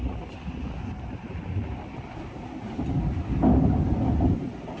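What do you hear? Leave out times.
Heavy dump truck's diesel engine running low as it crawls across the steel loading ramp onto a ferry.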